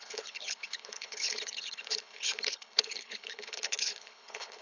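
Corded power drill driving screws through a hinge into a plywood lid and box, heard as a thin, high-pitched run of quick, irregular clicks, scrapes and squeaks.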